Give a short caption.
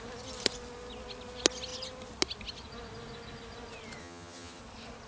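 Flying insects buzzing as they pass close by.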